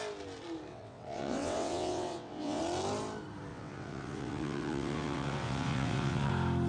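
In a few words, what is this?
car burnout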